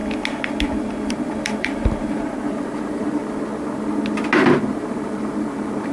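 A steady low electrical hum with light clicks scattered through it, and one short louder noise a little past halfway.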